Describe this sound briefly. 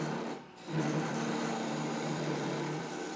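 Wood lathe spinning a wooden spindle while a hand turning chisel cuts into it: a loud, continuous scraping and shaving sound that stops briefly several times.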